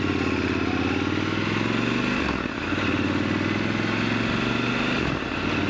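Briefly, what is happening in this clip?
Triumph Scrambler 1200 XC's 1200 cc parallel-twin engine running at low revs while the bike rolls slowly.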